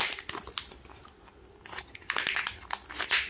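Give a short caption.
Thin plastic Kinder Joy egg capsules and their wrappers crinkling and crackling in irregular bursts, with small clicks of plastic between them, as hands handle them.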